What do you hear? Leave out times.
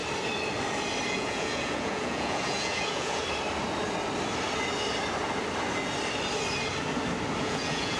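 Freight train of autorack cars rolling past: a steady, unbroken noise of steel wheels on rail and rattling car bodies, with thin steady tones ringing above it.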